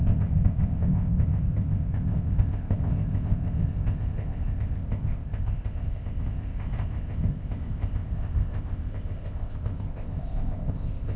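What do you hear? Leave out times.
R62A subway train running at speed, heard from inside the front car: a steady rumble of wheels on rail and traction motors, with a faint motor whine above it.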